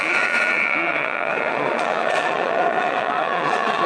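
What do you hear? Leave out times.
Children's and adults' voices chattering and calling in a large, echoing ice rink, with short clacks of hockey sticks and pucks on the ice.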